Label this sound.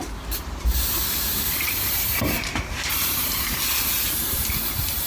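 aerosol spray can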